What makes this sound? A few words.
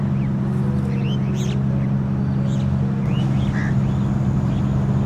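hum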